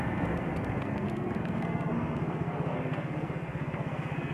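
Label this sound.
scooter engine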